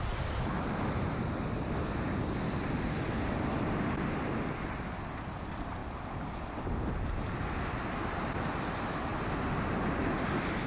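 Surf breaking and washing up a sandy beach, with wind buffeting the microphone; the wash swells louder about six and a half seconds in.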